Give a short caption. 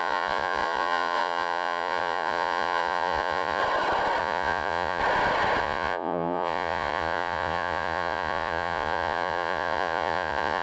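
Pressure washer jet blasting through pool water, heard underwater.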